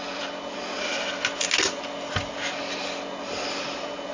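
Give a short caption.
Mostly near silence, with faint handling sounds of a circuit board and small tools.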